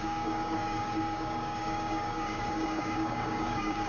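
Weston electric meat grinder running steadily with a constant motor whine, grinding beef and pork back fat out through the plate.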